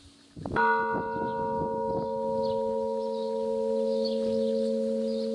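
Monastery belfry bell struck once by its clapper about a second in, then ringing on with a long, slowly fading ring.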